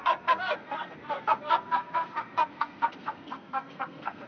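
Men laughing: a long run of short 'ha' pulses, about four or five a second, loud at first and fading away.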